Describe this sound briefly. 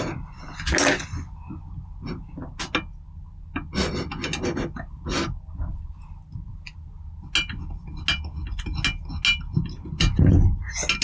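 Metal parts being handled and set down: a scatter of sharp clicks and taps.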